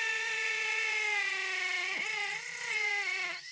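Cordless hammer drill boring into concrete with a masonry bit: a steady high whine that sags in pitch as the bit loads up, with a brief dip about one and a half seconds in. It stops shortly before the end.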